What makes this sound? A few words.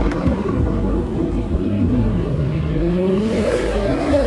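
car engine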